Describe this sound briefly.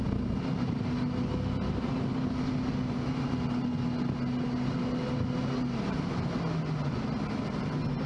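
Car driving, heard from inside the cabin: a steady engine hum over road rumble.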